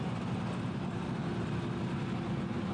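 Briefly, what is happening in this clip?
Claas Jaguar 970 forage harvester with its MAN V8 engine working under load as it chops standing maize, a loud steady drone with the rush of the chopper and crop spout.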